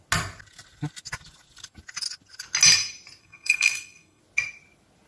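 Light metal clicks and scrapes of a hex key unscrewing the two screws that hold the scope rail on an air rifle's receiver, with a sharper clink about three seconds in and a few brief high-pitched squeaks.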